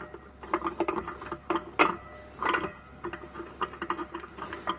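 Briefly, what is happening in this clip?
Irregular rubbing and scraping with scattered small clicks from a hand moving right against the microphone, over a steady low hum.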